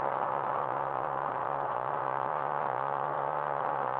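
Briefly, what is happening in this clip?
Cirrus SR20's piston engine and propeller droning steadily in flight, heard inside the cabin: a low hum with several steady tones over a wide rushing noise.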